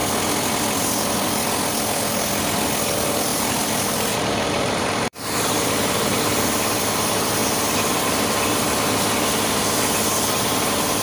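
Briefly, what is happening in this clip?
Compressed-air spray gun hissing steadily over the continuous hum of an air compressor.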